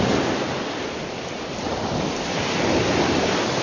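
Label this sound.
rushing noise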